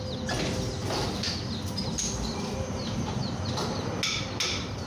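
Irregular sharp knocks of a hand tool striking a concrete column, about seven blows, the loudest two near the end.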